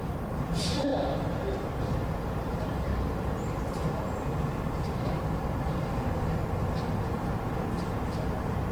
Craftsmen working, inevtably listening to the radio while airplanes keep coming in. A normal day in the northern part of cologne.
Cologne, Germany, March 2012